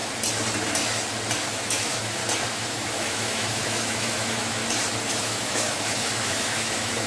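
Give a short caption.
Mustard-and-poppy-seed masala paste sizzling steadily as it fries in oil in an aluminium kadai, the oil already separating out of the masala. A metal spatula scrapes and taps against the pan now and then as it is stirred.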